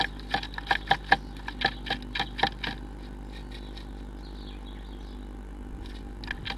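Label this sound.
blue tit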